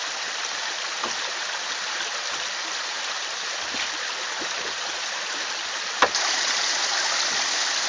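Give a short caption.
Stream water running steadily under a wooden deck.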